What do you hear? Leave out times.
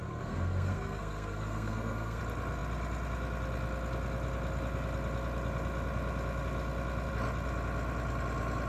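Large Ford farm tractor's diesel engine running steadily at a low, even speed.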